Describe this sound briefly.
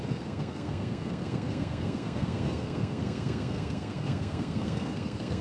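Wind rushing over the microphone of a Honda Forza 125 scooter riding at road speed, with the scooter's single-cylinder engine running steadily underneath.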